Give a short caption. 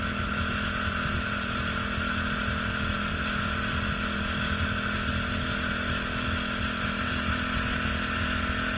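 CSC RX4 motorcycle engine running under way, heard from the handlebar camera. The note is steady.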